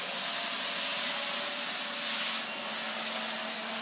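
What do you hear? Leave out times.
Nilfisk BA531D walk-behind scrubber dryer running, with a steady hum and hiss from its motors.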